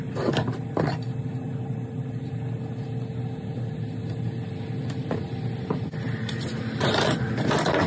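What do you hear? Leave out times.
Wood strips and orange one-handed bar clamps handled during a glue-up: scattered knocks of wood set down on the bench and clicks of the clamps being squeezed tight, over a steady background hum.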